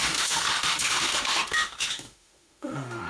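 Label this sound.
plastic toy pieces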